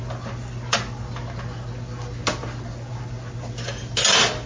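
Silicone whisk stirring butter sauce in a skillet: a few faint clicks of the whisk against the pan over a steady low hum. About four seconds in, a short, loud scrape as the skillet is gripped and shifted on the stove.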